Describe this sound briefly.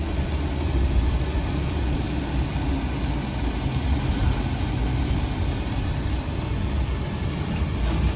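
Steady cabin noise of a car being driven: low engine and tyre rumble with a blowing hiss from the heater fan.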